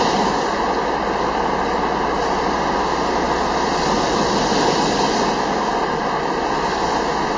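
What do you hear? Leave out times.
Steady hiss of car tyres on a wet road, with a low hum of the car running, heard from inside the moving car; a few brief louder swishes stand out.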